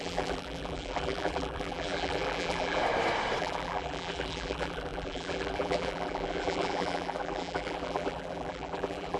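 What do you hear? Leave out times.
A freight train hauled by a Class 66 diesel locomotive passing close by.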